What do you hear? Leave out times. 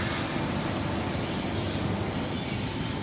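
DT1000 wood polishing machine running: a loud steady mechanical noise with a high screeching edge and a few faint steady tones, with no pauses.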